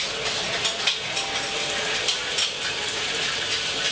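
Metal spatula scraping and clattering against a wok in irregular quick strokes as pad thai noodles are stir-fried.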